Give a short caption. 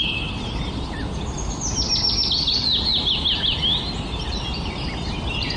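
Many small birds chirping and twittering at once, their short calls overlapping densely.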